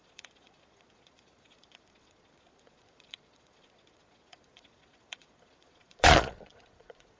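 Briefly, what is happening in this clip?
Underwater sound picked up by a camera mounted on a speargun: a faint crackling hiss with scattered small ticks, broken by four sharp knocks.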